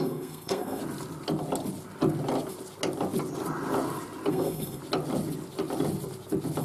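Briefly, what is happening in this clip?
A camlock T-key working the D1-4 cams on a Warco GH1322 lathe's spindle nose, which hold the Burnerd collet chuck. Metal clicks and knocks come irregularly as the key seats in the cam sockets and turns.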